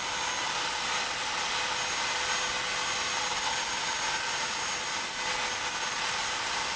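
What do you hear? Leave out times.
BobsCNC E3 desktop CNC router carving stars into a painted wooden board: the router spindle runs at a steady high whine over the hiss of the bit cutting wood.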